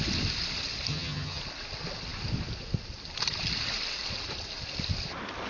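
Wind buffeting the microphone over the wash of sea waves on a rocky shore, with a steady high hiss that cuts off near the end.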